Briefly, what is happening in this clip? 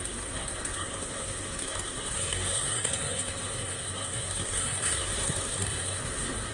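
John Deere tractor's diesel engine running with a tractor-mounted cotton picker, a dense steady machine noise.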